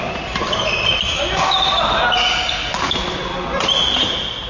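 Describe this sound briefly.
Badminton rackets striking shuttlecocks in an irregular series of sharp smacks, from this court and neighbouring ones. Short high squeaks of court shoes on the wooden floor run between the hits, all echoing in a large sports hall.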